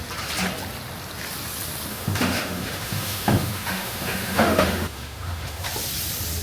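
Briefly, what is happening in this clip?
Several separate knocks and clanks of metal cooking pots and ladles over a steady background noise.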